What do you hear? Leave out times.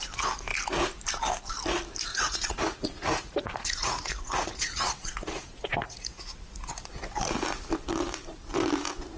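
Ice cubes coated in green powder being bitten and chewed close to the mouth.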